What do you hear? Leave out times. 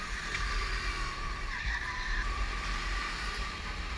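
Go-kart motor running hard on track, heard from on board, its pitch rising and falling as the kart speeds up and slows through the corners, over a steady low rumble.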